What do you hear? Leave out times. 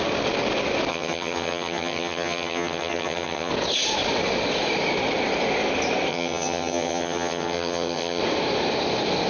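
Go-kart engine running hard, heard from on board, its pitch rising and falling through the corners.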